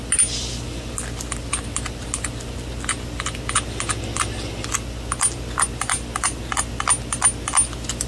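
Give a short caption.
Toothpick-tipped glove fingers tapping a small handled shot glass: sharp clicks in quick, irregular runs.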